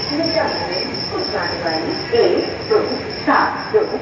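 Crickets trilling in one steady high-pitched tone, with people's voices talking over it, the voices louder in bursts.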